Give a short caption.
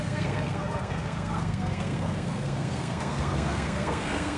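Low rumble of a car's engine and road noise heard from inside the cabin.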